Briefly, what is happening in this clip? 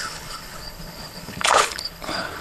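Water splashing in several short bursts as a hooked bass is reeled in and lifted from the water into a canoe.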